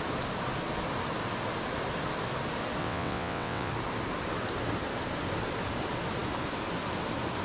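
Steady rush of flowing water, an even hiss with no breaks or changes in level.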